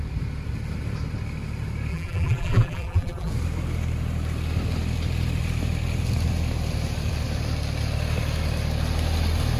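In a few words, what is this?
tractor engine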